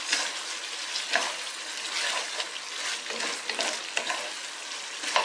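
Beef being stirred into a sizzling pan of spiced coconut-milk sauce: a steady sizzle with the utensil scraping and knocking against the pan at irregular intervals of about a second.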